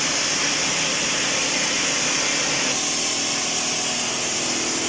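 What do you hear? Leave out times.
Glassworking bench torch burning with a steady, even hiss while glass tubing is worked in its flame.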